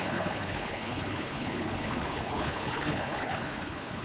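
Batara Kresna railbus running slowly past at very close range, a steady rumble with a few sharp clicks in the first second and a half.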